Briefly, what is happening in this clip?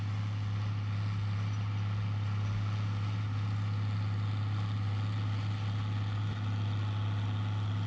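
John Deere 6510 tractor's six-cylinder turbo diesel running steadily under load, pulling two John Deere 1590 seed drills while planting.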